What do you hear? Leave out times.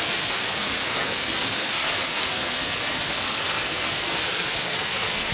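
Steady rushing of a waterfall pouring down a rock face into a pool, together with the water of its stream running over rocks.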